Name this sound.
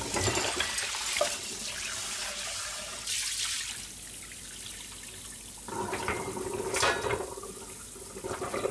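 kitchen tap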